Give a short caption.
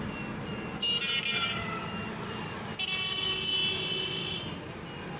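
Street traffic heard from a moving open auto-rickshaw: a steady rumble of road noise.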